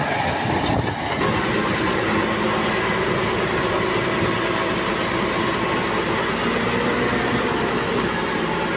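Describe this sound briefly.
Crawler bulldozer working: diesel engine running steadily under load with the clanking of its steel tracks.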